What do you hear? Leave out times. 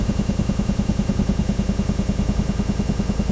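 Film projector running, its mechanism clattering in a fast, even rhythm with a steady hum underneath.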